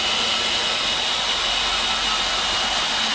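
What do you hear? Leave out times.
Milwaukee M18 FUEL brushless compact band saw running steadily as its blade cuts through 2-inch rigid steel conduit, a continuous high whine over a metallic sawing hiss.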